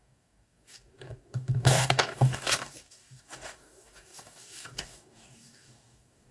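Paper trimmer's blade carriage drawn along its rail, slicing through a sheet of cardstock in about a second, with a scraping, tearing sound. A few light clicks and paper rustles follow as the cut piece is handled.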